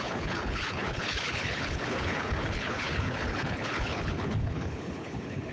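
Loud, steady running noise of a train under way, heard from the carriage coupled right behind an Alsthom diesel-electric locomotive: a continuous low rumble with a rushing hiss over it.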